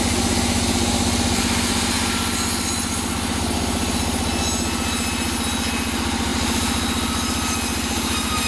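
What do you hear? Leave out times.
Large vertical band saw running steadily while resawing a block of teak into slabs.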